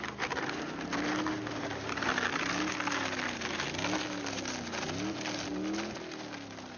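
Car engine revving, its note rising and falling several times over a steady rush, then cutting off abruptly near the end.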